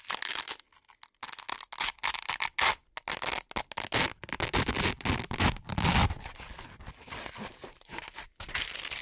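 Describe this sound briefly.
Velcro hook-and-loop circles being ripped apart again and again close to the microphone.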